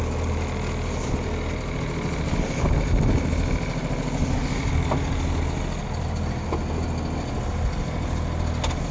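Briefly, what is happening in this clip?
Sailing yacht's engine running steadily with a low drone, mixed with wind and water noise.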